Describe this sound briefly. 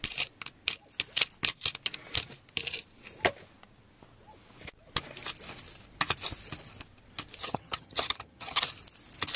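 Metal digging tool scraping and tapping through wet, gravelly soil and stones.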